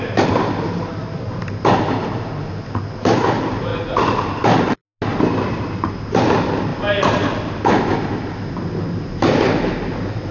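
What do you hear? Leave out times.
Tennis rally: a ball struck back and forth by rackets.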